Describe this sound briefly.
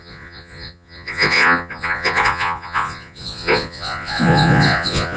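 Steel bolts and a puller plate clinking as they are fitted by hand onto a baler roller's pulley: a few sharp metallic clicks.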